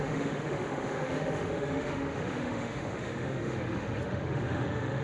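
Street stock race car's engine running steadily at speed, with a slight dip in level about three seconds in.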